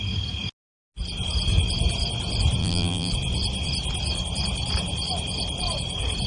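Night-time crickets chirping: a rapid, even, high-pitched pulsing of about ten pulses a second over a steady high trill. It drops out for a moment about half a second in and comes back louder.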